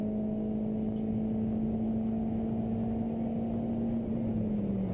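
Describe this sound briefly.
Honda Civic EK4's 1.6-litre VTEC four-cylinder engine running hard at high revs, heard from inside the cabin.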